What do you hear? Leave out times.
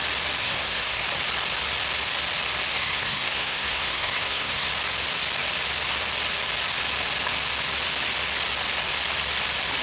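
Pork chops deep-frying in an electric deep fryer: a steady, even sizzle of bubbling oil.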